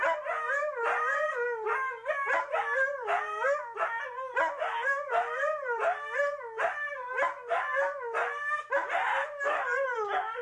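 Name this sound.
dog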